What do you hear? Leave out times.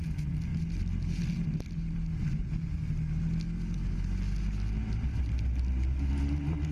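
Biland SA250 kart's four-stroke engine heard onboard, its revs rising and falling through corners.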